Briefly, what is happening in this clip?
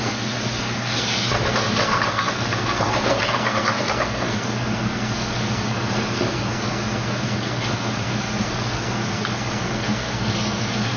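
Shellfish sizzling on a grill over a coal-briquette fire: a steady crackling hiss, with a steady low hum underneath.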